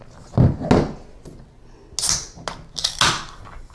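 Two dull thumps, then a Pepsi being popped open: a short, sharp fizzing hiss about two seconds in, and a second short sharp hiss about a second later.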